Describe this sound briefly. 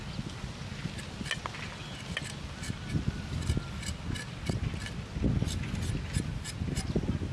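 Cleaver cutting a bitter gourd on a wooden chopping board.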